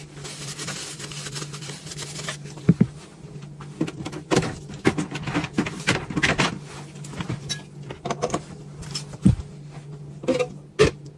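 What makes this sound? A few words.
brush scrubbing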